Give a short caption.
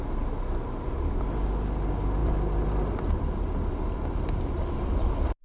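Steady engine and road noise of a moving car, heard from a dashcam inside the cabin, mostly a low rumble.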